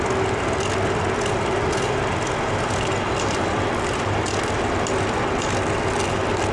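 Steady low hum with hiss, with a few faint ticks.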